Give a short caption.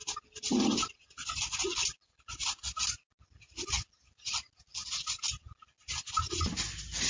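Kitchen knife chopping kale leaves on a wooden chopping board: quick, faint cuts in irregular bunches.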